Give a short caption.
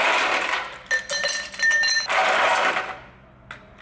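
Ice cubes scooped with a plastic scoop from a plastic tub and dropped into a glass jar, clattering and clinking against the glass in many quick strokes.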